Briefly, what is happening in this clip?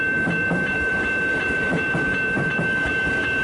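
Railway level-crossing warning bells ringing steadily while the boom gates are down.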